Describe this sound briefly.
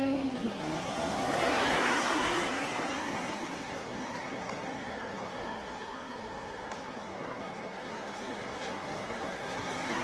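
Road traffic: motor vehicles passing close by, their engine notes rising and falling over the rush of tyres.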